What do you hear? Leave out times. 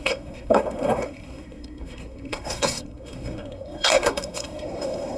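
Metal canisters and their lids clinking and knocking as they are handled: a series of scattered, irregular clanks.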